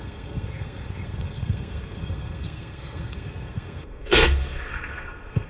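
A single shot from a PCP air rifle: one sharp crack about four seconds in, with a short ring-out after it.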